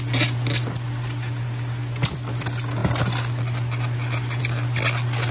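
Scattered clicks and crackling rustles of live lobsters being handled and set into a plastic-lined styrofoam cooler with cardboard dividers, over a steady low machine hum.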